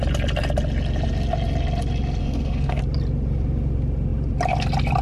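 Water pouring from a plastic bottle into a plastic shaker cup for a protein shake, the pitch of the stream rising slightly as the cup fills. The pour stops about two and a half seconds in and starts again near the end, over a steady low hum.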